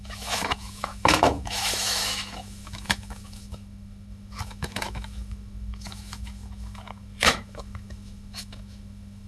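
Plastic Blu-ray case being handled on a tabletop: a sharp double clack about one and a half seconds in, a brief rustle, a few light taps, then the loudest snap about seven and a half seconds in as the case is clicked open. A faint steady hum sits underneath.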